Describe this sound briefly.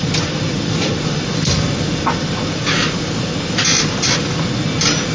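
Tower crane drive machinery humming steadily, heard from the operator's cab while the crane carries a 14-ton precast concrete panel.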